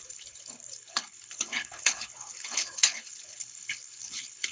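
Chopped onions sizzling in hot oil in a wok, with a metal ladle scraping and knocking against the pan in irregular strokes about twice a second as they are stirred.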